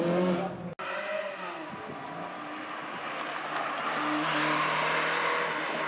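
A Ferrari V8 engine revving as a car pulls away, its pitch climbing. After a cut, a Ferrari 360 Modena's V8 runs through a tight turn, with tyres squealing from about three seconds in to near the end.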